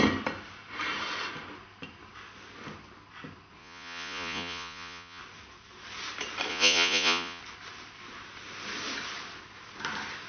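Aluminium extrusion rail being handled and slid onto a miter gauge's wooden fence: metallic clinks, knocks and scraping. The loudest are a clank right at the start and a cluster of clanks about six and a half seconds in.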